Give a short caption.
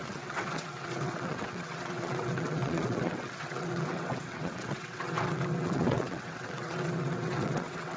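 Water rushing and hissing steadily as a pole-and-line tuna boat sprays the sea, over a steady hum from the boat's engine. Irregular knocks and slaps come from skipjack tuna being swung aboard onto the deck.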